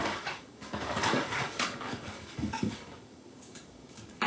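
Unboxing handling noises: rustling and light knocks as a cardboard box is handled and small plastic accessories are set down on a countertop, then one sharp click near the end as a part is put down.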